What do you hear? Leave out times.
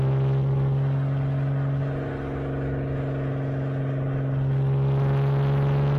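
Exhaust of a 1971 Opel Commodore A GS's 2.8-litre straight-six while driving, recorded right at the twin tailpipes. The note rises in pitch as the car pulls.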